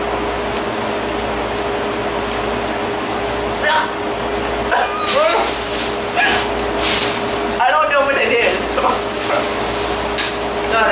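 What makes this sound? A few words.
laughter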